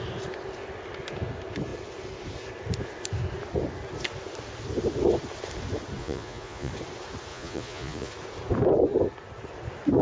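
Wind noise on the microphone of a handheld camera being carried outdoors, with a few louder handling bumps about halfway through and again near the end.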